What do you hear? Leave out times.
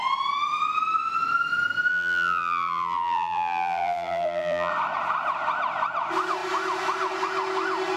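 Volvo FL280 fire engine setting off on an emergency run: its diesel engine runs with a steady rumble.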